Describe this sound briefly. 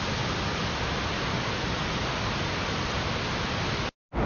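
Steady rush of a waterfall's falling water.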